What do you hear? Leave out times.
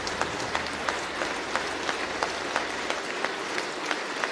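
A large audience applauding.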